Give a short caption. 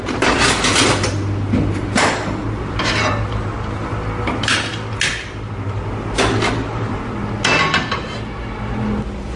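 Kitchenware clattering as it is handled.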